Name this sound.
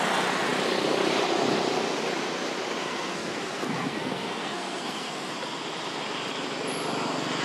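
engine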